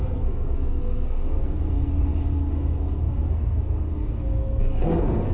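Liebherr LHM550 mobile harbour crane's machinery humming steadily in the operator's cab while a container is hoisted, its pitch stepping up slightly a couple of times. A short clunk about four and a half seconds in is the loudest sound.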